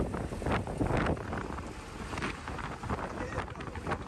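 Wind buffeting the microphone in uneven gusts over a steady low rumble.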